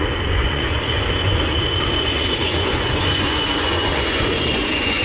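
Ilyushin Il-96 four-engine jetliner at takeoff thrust as it lifts off and climbs away: a steady jet engine noise with a high whine that slowly falls in pitch in the second half.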